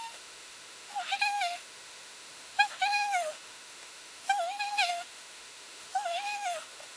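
A cat meowing: five drawn-out meows, about one every second and a half.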